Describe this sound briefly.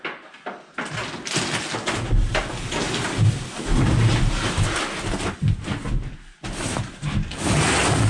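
Plastic-wrapped fibreglass insulation bundle being rolled and shifted: crinkling plastic rustling in irregular bursts.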